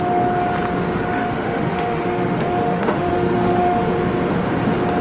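Steady mechanical hum of running machinery, with two sharp knocks about three seconds apart, the first the louder.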